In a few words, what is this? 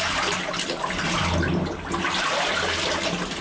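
running water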